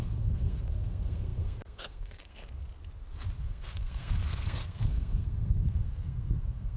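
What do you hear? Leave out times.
Wind rumbling on the microphone.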